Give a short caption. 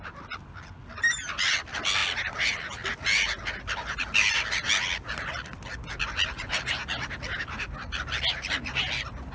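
A flock of black-headed gulls calling over one another in a dense, harsh chorus of short cries, with brief lulls.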